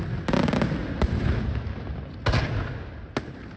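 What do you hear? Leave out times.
Daytime aerial fireworks: a rapid, continuous barrage of sharp bangs from shells bursting overhead.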